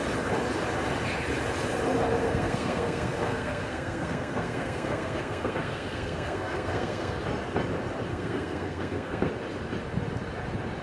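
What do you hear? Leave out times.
LNER Peppercorn A1 Pacific steam locomotive Tornado running past as a light engine.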